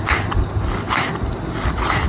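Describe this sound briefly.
Kitchen knife slicing fresh ginger on a cutting board.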